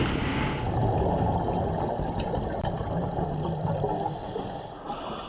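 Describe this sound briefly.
Dive boat running fast over choppy sea: water rushing and slapping along the hull with wind on the microphone.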